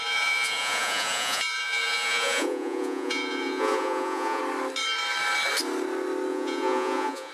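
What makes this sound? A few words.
steam locomotive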